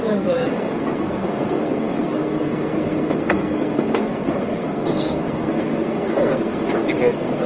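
A car driving slowly along a paved road, heard from inside the cabin: steady engine and tyre noise, with a few faint clicks and a brief hiss about four and a half seconds in.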